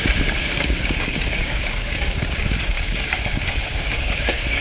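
Four-wheel-drive vehicle driving over a rough gravel mountain track: a steady low rumble under a hiss of tyre and wind noise, with scattered clicks and knocks.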